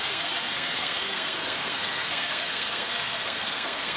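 A steady, even hiss of background noise, like rain or running water, without pitched calls or clattering.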